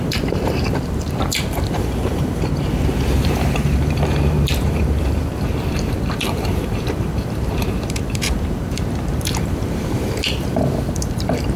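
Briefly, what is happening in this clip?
Close-miked chewing of king crab meat: wet mouth sounds with frequent sharp smacks and clicks at an irregular pace.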